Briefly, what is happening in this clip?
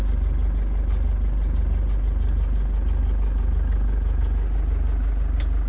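Isuzu Hi-Lander's 2.5-litre diesel engine idling steadily, heard from inside the cabin as a low, even rumble.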